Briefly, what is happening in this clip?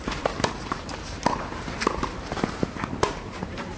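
Tennis balls struck by racquets and bouncing on a clay court in a rally.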